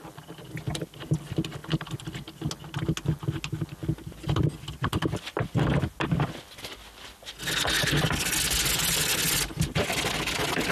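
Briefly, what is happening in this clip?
Hand-sanding a film-faced plywood model car with a sanding sponge.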